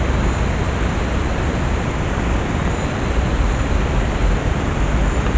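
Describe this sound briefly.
Steady hiss with a low rumble from a trail camera's microphone.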